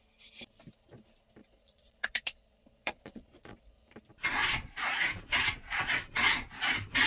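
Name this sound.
hand plane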